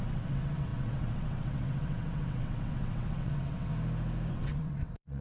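Engine of an aerial lift running steadily, a low even drone. The sound drops out for a split second near the end.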